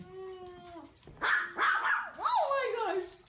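Maltese dog vocalizing: a held whine, then a loud burst of high yips and barks about halfway through, then a drawn-out whine that slides down in pitch.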